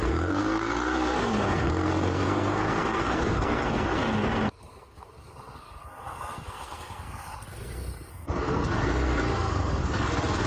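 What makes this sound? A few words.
motorcycle engine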